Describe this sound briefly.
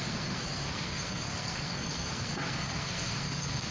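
Insects chirping steadily, high-pitched, with a regular pulsing chirp, over a steady low rumble and a few faint clicks.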